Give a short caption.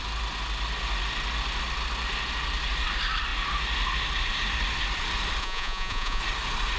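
Racing kart engine at high revs, heard from the driver's seat. Its pitch dips and climbs again several times as the driver lifts and accelerates through the corners. A steady deep rumble of wind buffets the onboard microphone underneath.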